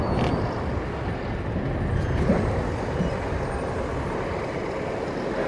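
Engine of a heavy lumber-handling lift machine running steadily as it carries a stack of boards, with a light knock about two seconds in.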